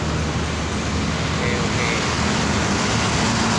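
Road traffic going by: a car and motorbikes passing on the road, the engine and tyre noise growing louder near the end.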